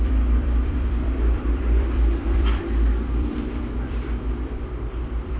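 An uneven low rumble with a faint background haze and no speech.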